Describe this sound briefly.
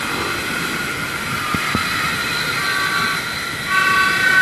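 Crowded motorbike traffic running at low speed, a steady engine rumble.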